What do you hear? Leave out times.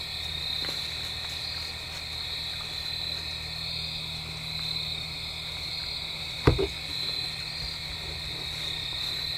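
Night chorus of insects, a steady high-pitched trilling, with frogs croaking underneath.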